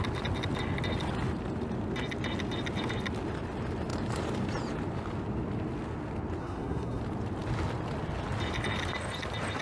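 Home-built 1/10-scale RC rock crawler with a Fusion Pro brushless motor whining in three short spurts as it crawls through ivy, with leaves and twigs crackling and rustling under the tyres.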